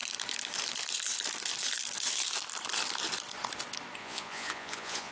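Foil wrapper of a Topps Chrome baseball card pack being torn open and crinkled by hand: a dense run of sharp crackles that dies down near the end.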